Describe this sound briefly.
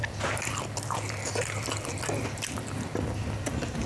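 Close-up chewing of fried rice and crunching of onion crackers (kerupuk bawang), with many short crisp crunches.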